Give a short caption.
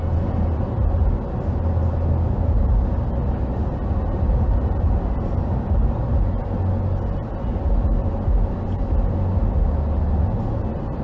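Steady low rumble of a car's road and engine noise inside its cabin while driving, with no sharp events.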